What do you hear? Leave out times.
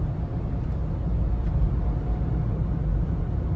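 Steady road noise inside a moving car at highway speed: tyre and engine rumble, strongest in the low end.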